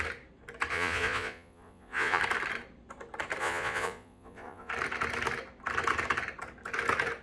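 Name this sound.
mechanical keyboard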